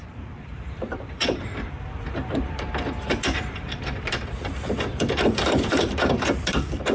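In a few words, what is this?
van door panel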